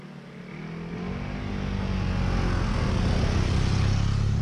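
Motorcycle engine approaching and passing close by, growing steadily louder to its peak about four seconds in.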